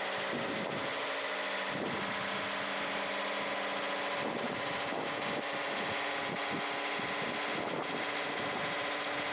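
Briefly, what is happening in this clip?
Diesel engine of a Linde H45D forklift running as its hydraulics turn a fork rotator attachment. The engine's tone shifts up and down in steps, with occasional short knocks.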